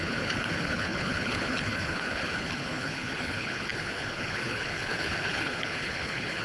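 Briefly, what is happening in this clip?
Steady hiss of heavy rain heard from a motorcycle on a wet road, with a few sharp ticks.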